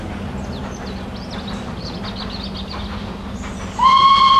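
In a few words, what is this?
steam locomotive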